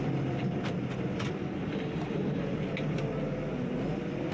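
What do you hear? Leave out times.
Tractor's diesel engine running steadily, heard from inside the cab while it pulls a trailer carrying a digger.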